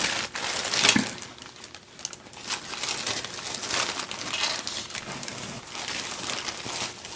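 Clear plastic zip-top bag crinkling as hands rummage through the ribbon scraps inside, in irregular rustles that are loudest about half a second in.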